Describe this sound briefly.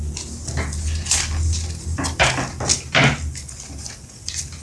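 Paper masking tape being pulled and wrapped by hand around a wire flower stem: a series of short, soft crackles and rustles.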